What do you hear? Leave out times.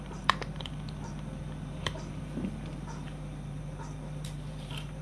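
A few scattered sharp clicks and small knocks over a steady low hum.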